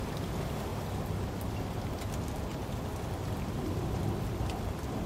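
Light rain falling on water: a faint steady hiss with scattered ticks of single drops.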